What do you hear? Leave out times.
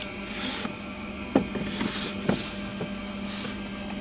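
Wooden boards being handled inside a laser engraver's cabinet.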